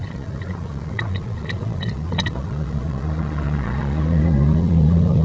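Low engine rumble of a motor vehicle that grows louder toward the end, with a few faint short clicks between a half and two seconds in.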